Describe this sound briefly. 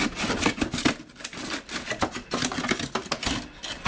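Foam top panel being worked loose and pulled off the sheet-metal chassis of a window air conditioner: continuous irregular scraping, creaking and clattering, with a few brief pauses.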